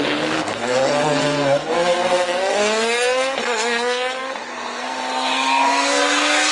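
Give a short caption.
Ford Fiesta S2000 rally car's naturally aspirated 2.0-litre four-cylinder engine at full throttle. The revs climb steeply again and again, with abrupt drops at each gear change. It runs loud throughout.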